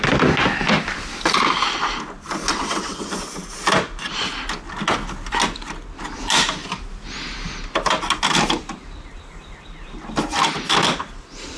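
Irregular plastic clicks and knocks as the paper trays on a Canon Pixma TR4520 printer are opened and handled.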